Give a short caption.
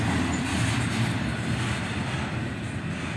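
Double-stack intermodal freight train's well cars rolling past on the rails.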